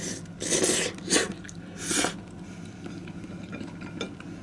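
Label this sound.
slurping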